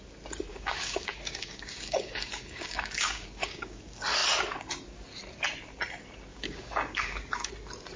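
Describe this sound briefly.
Close-miked chewing and wet mouth smacks of a person eating boiled egg in curry with rice, with many irregular short sharp smacks.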